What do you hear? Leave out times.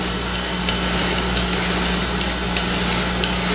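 Surface grinder's wheel running with a steady hum as it takes a very light finish pass across a steel block, with soft hissing that swells and fades repeatedly as the wheel skims the surface. Few sparks are thrown, a sign the pass is cutting only the couple of ten-thousandths that was set.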